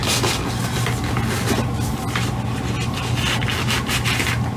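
Cloth rubbing and rustling against a resin ball-jointed doll as a snug garment is tugged into place on its hips, with many small ticks from handling.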